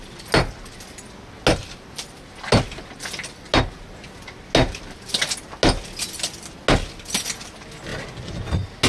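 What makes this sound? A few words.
masonry work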